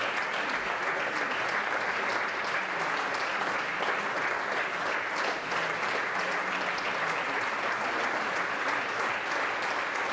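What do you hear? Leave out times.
Steady applause from a large seated audience, a dense even clapping.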